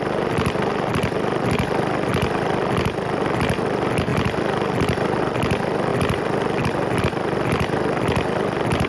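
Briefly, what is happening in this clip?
Microcosm miniature hit-and-miss engine running under the load of a belt-driven generator.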